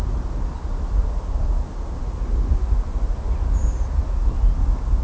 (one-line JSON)
{"title": "Old Sarum, Salisbury, UK - 037 Old Sarum ambience", "date": "2017-02-06 13:15:00", "latitude": "51.09", "longitude": "-1.81", "altitude": "92", "timezone": "GMT+1"}